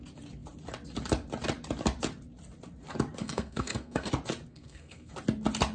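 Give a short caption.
A deck of tarot cards being shuffled by hand.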